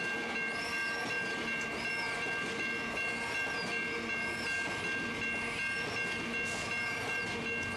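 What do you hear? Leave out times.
Amtrak Cascades Talgo passenger cars rolling past a grade crossing, with wheel clicks and rumble, while the crossing bell rings steadily.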